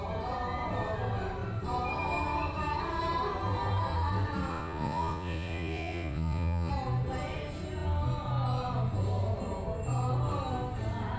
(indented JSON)
{
  "title": "中正區黎明里, Taipei City - Puja",
  "date": "2014-02-28 15:43:00",
  "description": "Puja\nPlease turn up the volume a little\nBinaural recordings, Sony PCM D100 + Soundman OKM II",
  "latitude": "25.04",
  "longitude": "121.51",
  "timezone": "Asia/Taipei"
}